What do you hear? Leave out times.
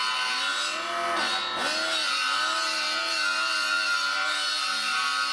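Angle grinder running steadily and grinding metal with a high whine.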